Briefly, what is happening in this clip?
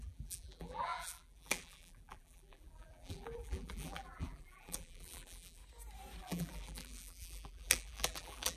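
A long paper till receipt being handled and rustled.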